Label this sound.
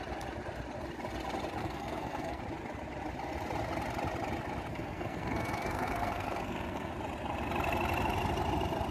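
diesel locomotive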